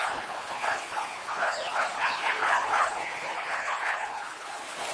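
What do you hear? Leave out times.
Hunting dogs barking and yelping.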